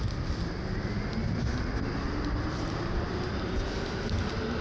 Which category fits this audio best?
Soundscapes > Urban